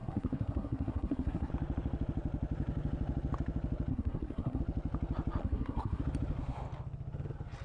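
Motorcycle engine idling with an even, fast beat; about seven seconds in it drops in level and fades away.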